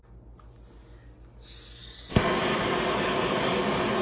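Blazer butane kitchen torch clicking alight a little over two seconds in, then its flame running with a steady loud hiss.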